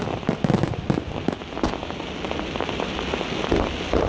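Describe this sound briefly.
Aerial fireworks.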